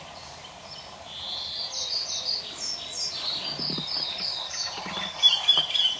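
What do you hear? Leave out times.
Small songbird singing.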